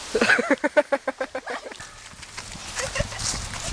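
Girls laughing: a quick run of short, pulsed laughs in the first two seconds that then dies away, with a few low thumps near the end.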